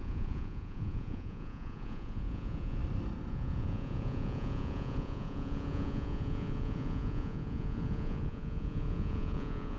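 Kawasaki Ninja 650's parallel-twin engine running steadily while the bike cruises, under wind and road noise on the rider's microphone. The engine note eases slightly lower in pitch in the second half.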